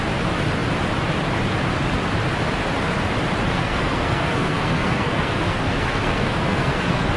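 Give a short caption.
A steady, even rushing noise with no pitch, rhythm or breaks, holding at one level throughout.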